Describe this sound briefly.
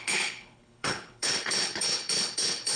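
Hammer striking the drive-end housing (nose) of a Delco Remy 42MT starter motor to knock it loose. Sharp metallic ringing blows.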